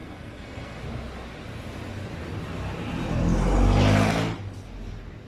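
A motor vehicle's engine passing close by, growing louder over about two seconds to a peak a little past the middle and then dropping away quickly, over steady background noise.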